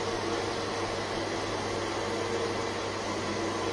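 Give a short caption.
Manual metal lathe running, its motor and gearing giving a steady hum with a few constant tones while the chuck spins a metal workpiece against the turning tool.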